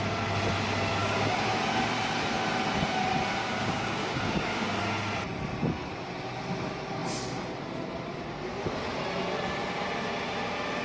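Heavy diesel container-handling machinery running steadily, loud and close, a low engine hum under a dense mechanical noise that starts abruptly.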